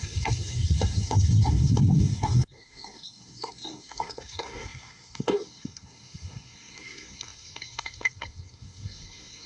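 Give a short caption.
A knife scraping and tapping chopped ingredients off a board into a pot, with sharp clicks over a low rumble.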